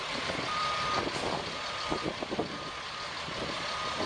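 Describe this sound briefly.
Sterling LT8500 dump truck's Caterpillar 3126 inline-six turbo diesel running as the truck manoeuvres.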